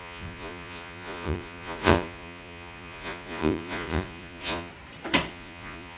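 Hand-cranked stainless-steel honey extractor being spun: a run of irregular metallic knocks and clunks from the crank and drum, the loudest about one and a half seconds in.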